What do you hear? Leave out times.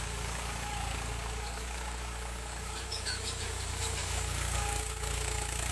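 Mahindra 275 tractor's three-cylinder diesel engine running under load as the tractor drives over spread paddy straw to thresh it. The engine note swells and eases gently as it works.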